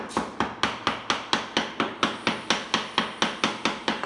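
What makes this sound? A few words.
tapping tool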